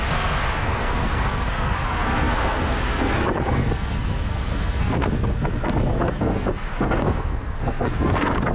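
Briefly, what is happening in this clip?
Wind buffeting an action camera mounted on the outside of a moving car, over a steady rumble of tyre and road noise.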